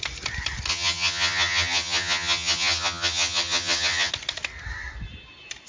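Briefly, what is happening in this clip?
A knife scraping and trimming a green bamboo pole as it is shaped into a fishing rod.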